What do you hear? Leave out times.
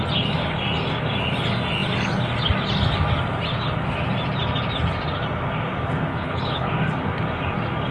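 A flock of broiler chickens in a shed: many overlapping short peeps and chirps over a steady low rumble.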